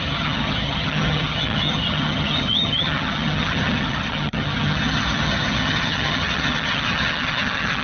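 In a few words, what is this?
dump truck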